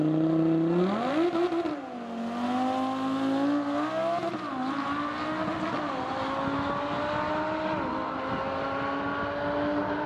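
Lamborghini Huracán's V10 launching from the drag strip start line and accelerating hard. The engine pitch climbs and drops back at three upshifts, about one and a half, four and a half and seven and a half seconds in.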